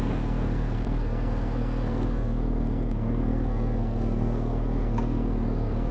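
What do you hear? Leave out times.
Suzuki Hayabusa's inline-four engine running at low, steady revs as the bike is ridden off at city pace.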